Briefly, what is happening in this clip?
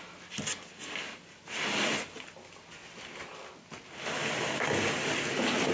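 A person climbing down from a raised perch.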